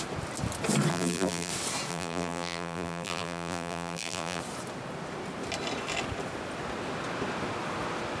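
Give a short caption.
Scattered clicks, knocks and scrapes of metal paint tins and a metal snake hook being shifted about on a dirt floor.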